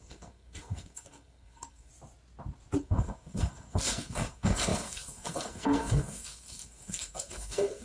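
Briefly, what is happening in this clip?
Scattered knocks and handling of a cardboard box and a cabinet door.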